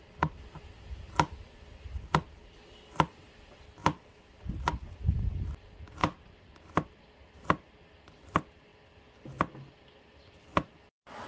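Chef's knife slicing garlic cloves on a plastic cutting board: single sharp knocks about once a second, a dozen or so. Near the end the knocking stops and a steady hiss takes over.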